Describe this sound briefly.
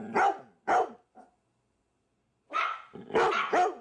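A dog barking in a long string of short bouts, several barks each.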